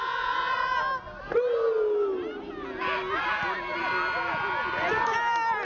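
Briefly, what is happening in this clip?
A group of young football players chanting and yelling together in long held shouts.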